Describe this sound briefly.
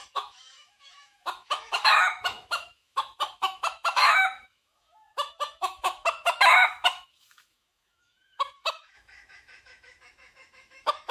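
Red junglefowl cock calling to a hen.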